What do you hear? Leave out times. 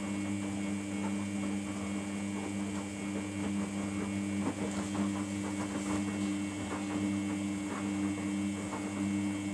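Samsung WF80 front-loading washing machine in its wash phase: the drum motor hums steadily as the wet load tumbles and sloshes in the drum.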